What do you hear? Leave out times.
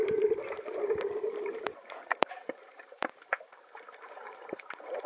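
Muffled underwater water noise picked up by a submerged camera: uneven gurgling and rushing.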